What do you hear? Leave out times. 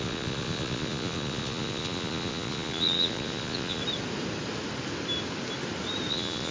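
Steady rushing of the Alaknanda River in flood, a fast, muddy torrent running at its alarm level.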